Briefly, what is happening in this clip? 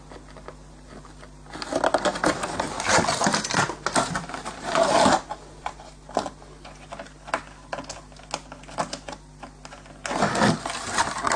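A plastic cable tie being worked through drilled holes in a plastic RC car body shell.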